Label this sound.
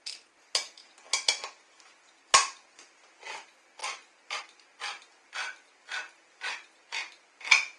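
can opener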